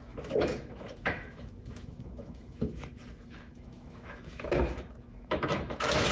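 A metal clamp clicking and knocking against the tonneau cover's aluminium side rail as it is fitted by hand, with a few sharp knocks. Near the end a cordless drill runs, driving the clamp's bolt tight.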